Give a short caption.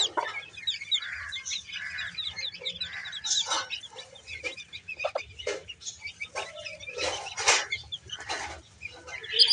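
A brood of Aseel chicks peeping continuously in high, short chirps, with a hen clucking now and then among them.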